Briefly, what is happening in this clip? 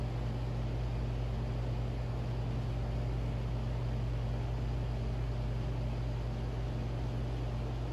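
Steady, loud mechanical drone with a deep hum, running without a break.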